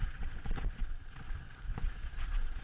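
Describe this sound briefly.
Onboard sound of a mountain bike descending a rough dirt trail at speed: wind buffeting the camera microphone and tyres rumbling over dirt and rocks, with frequent irregular knocks and rattles from the bike over bumps.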